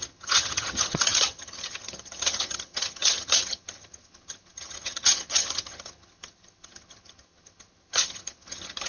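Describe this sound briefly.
Stickerless 3x3 speed cube being turned by hand during a timed beginner-method solve: quick clusters of plastic clicking and rattling as the layers turn, broken by short pauses between move sequences.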